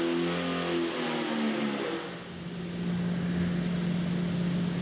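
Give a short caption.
Jeep 4.6-litre stroker inline-six running on an engine dynamometer.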